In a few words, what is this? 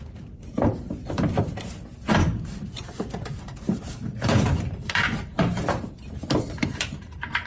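cordless ratchet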